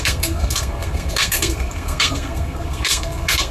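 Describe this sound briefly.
Firewood crackling and popping in a wood-burning stove.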